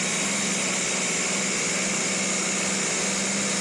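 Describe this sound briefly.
Evolution 20GX 20cc two-stroke gas engine on an RC model airplane running steadily during its break-in run, the propeller spinning.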